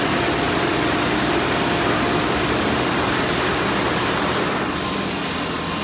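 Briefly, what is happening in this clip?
Touchless car wash at work.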